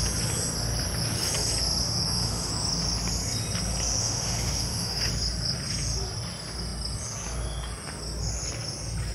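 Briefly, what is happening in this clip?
Night insects chirping in a steady, high-pitched chorus over a low rumble, with a few faint clicks.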